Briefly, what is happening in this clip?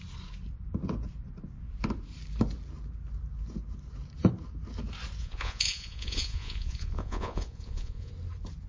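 Plastic push clips being pried out of a 2015 Kia Optima's front wheel-well liner with a small screwdriver: scattered clicks, taps and scrapes of plastic and metal over a steady low hum.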